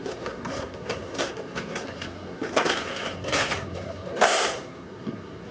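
Thin metal plates of a BUNDOK LOTUS folding fire pit clicking and scraping against each other as they are slotted together by hand. There is a string of light taps, then a louder scrape about four and a half seconds in.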